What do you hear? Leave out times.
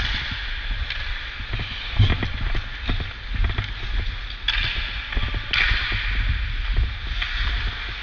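Ice hockey skates scraping and gliding on rink ice, under a steady low rumble on a helmet-mounted microphone, with scattered sharp knocks of sticks and puck.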